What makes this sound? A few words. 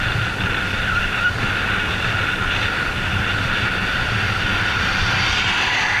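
road noise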